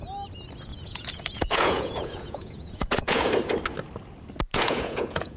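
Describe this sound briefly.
A flock of ducks calling overhead with high, wavering calls.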